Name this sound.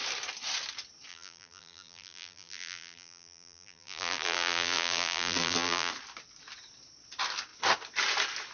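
plastic bag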